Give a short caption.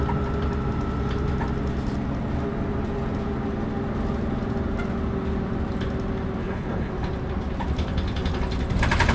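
MAN NÜ283 city bus heard from inside while driving: the diesel engine runs steadily while the body and fittings rattle quite a lot.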